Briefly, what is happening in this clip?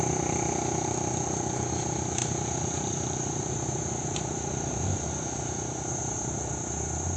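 Insects calling in one steady, high-pitched, continuous drone over a low background rumble.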